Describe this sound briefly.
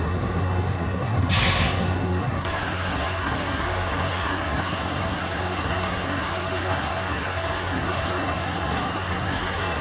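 Steady hum of a stationary passenger train at the platform.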